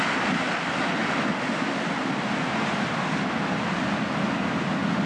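Steady rushing noise of rough sea surf breaking onto a boulder beach.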